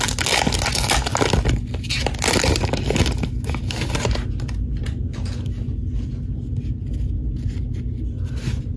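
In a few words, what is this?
card pack wrapper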